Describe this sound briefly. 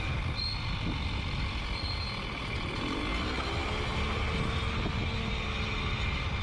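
Jawa Babetta 210 moped's 49 cc two-stroke single-cylinder engine running under way.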